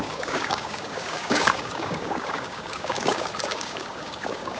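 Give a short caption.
Small sea waves lapping and splashing against shoreline rocks, an irregular sloshing with no steady rhythm.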